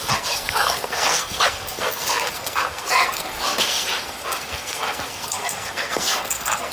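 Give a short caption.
A boxer and a labradoodle play-fighting, rearing up and grappling: a dense, irregular run of short dog noises and scuffles throughout.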